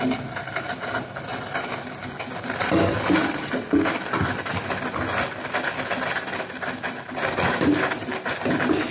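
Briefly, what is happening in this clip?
Stainless steel plate-idli steamer: the perforated steel plate clinking and knocking against the steel pot a few times.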